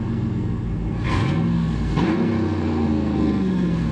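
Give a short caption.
RAM 1500's Hemi V8 fired up with its muffler and tailpipes removed, the exhaust dumping open under the cab.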